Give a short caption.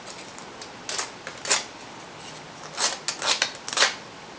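Sandpaper rubbing against a small 3D-printed plastic symbol in short, irregular scratchy strokes, faint. The outside of the piece is being sanded down so it fits more loosely into the ring.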